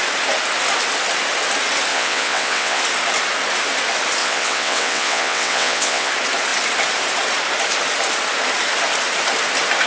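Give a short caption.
Steady rain falling on a water surface: a dense, even patter with sharper single drop hits scattered through it.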